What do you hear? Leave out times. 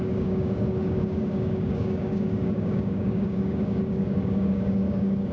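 ZiU-682KR trolleybus riding, heard from inside the passenger cabin.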